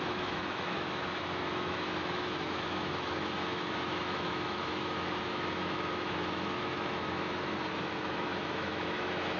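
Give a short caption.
John Deere 4066R compact tractor's diesel engine running steadily under load while it drives a PTO-driven Rhino rototiller through the soil.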